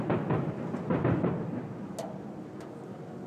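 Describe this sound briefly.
Aerial fireworks shells bursting.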